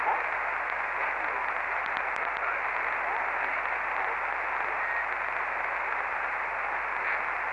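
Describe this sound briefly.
Sommerkamp CB transceiver hissing with an open channel: steady radio static with scattered clicks and crackles.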